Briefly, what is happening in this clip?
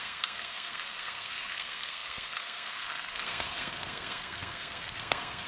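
Food sizzling in a hot pan as it is stir-fried, with a steady hiss and scattered scrapes and clicks from the spatula.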